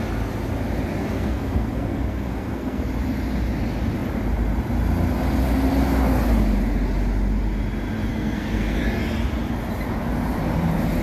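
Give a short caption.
Buses and street traffic passing a roadside bus stop: steady engine and tyre rumble.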